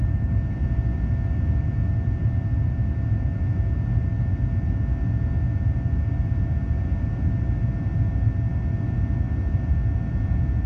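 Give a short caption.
Boeing 737-800's CFM56-7B turbofan at climb thrust, heard from inside the cabin just ahead of the engine: a steady, even rumble with several steady whining tones over it, the buzz-saw noise of the fan blade tips turning faster than sound.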